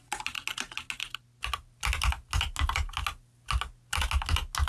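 Typing on a mechanical keyboard: a fast run of key clicks, a short pause about a second in, then more bursts of keystrokes with deeper thuds among the clicks, stopping suddenly at the end.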